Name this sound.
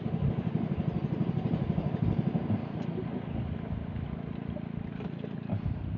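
engine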